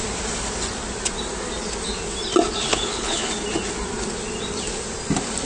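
Honeybees buzzing in a steady hum, with a single sharp knock about two and a half seconds in.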